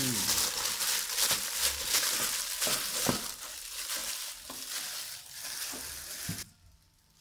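Plastic bag over a hand crinkling as it kneads and mixes a minced pork mixture in a steel pot: a dense crackling that stops suddenly near the end.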